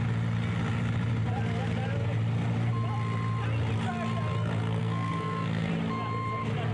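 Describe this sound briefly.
Several modified front-wheel-drive cars' engines run together at low revs, with a few sharp bangs.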